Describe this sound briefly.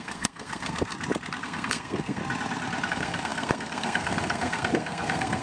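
Two-wheel walking tractor with a plow attachment, its engine running steadily under load as it plows dry soil, with an even, rapid firing beat.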